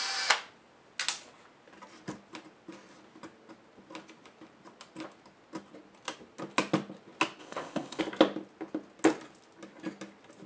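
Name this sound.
power drill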